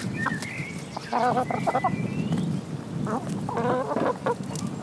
Sonniger Ostersonntag, Hühner gackern zufrieden, im Hintergrund ein Pony, das polternde Geräusche verursacht.
Sony D100 mit UsiPro-Mikros.
Niedersachsen, Deutschland, 17 April 2022, 17:00